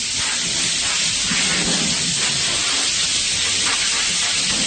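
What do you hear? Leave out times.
Steam cleaner wand blasting steam: a steady, loud hiss that runs on without a break.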